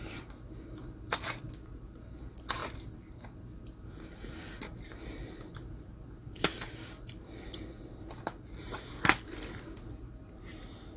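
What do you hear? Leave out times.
Light, scattered clicks and taps of small cardboard knife boxes being opened and cheap assisted-opening folding knives being handled, about seven sharp ones, over a faint steady hum.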